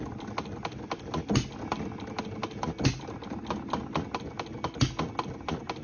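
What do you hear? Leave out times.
Scale model Jacobson (Bullseye) single-cylinder hit-and-miss engine running: a fast, light clatter of valve gear.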